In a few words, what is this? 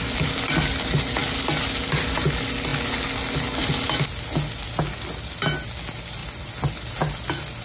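frying rice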